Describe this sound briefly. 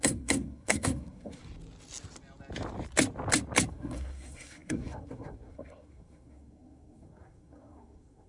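Pneumatic coil roofing nailer firing nails through asphalt shingles in quick runs of about four sharp shots. The runs come several times.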